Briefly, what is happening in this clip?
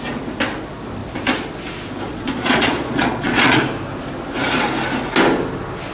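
Kitchen clatter.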